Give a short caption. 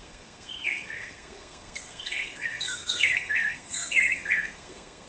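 A wild bird calling: a short two-note falling phrase.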